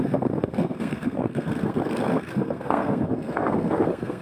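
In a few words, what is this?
motorcycle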